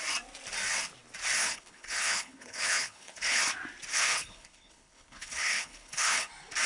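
Raw wool being worked with a hand wool card: rhythmic scratching strokes, about one and a half a second, with a short pause about four and a half seconds in.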